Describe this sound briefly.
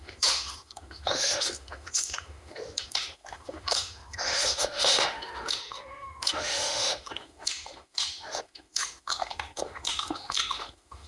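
Close-miked mouth sounds of a person eating chicken curry and barley dhido by hand: chewing in irregular bursts with many sharp clicks.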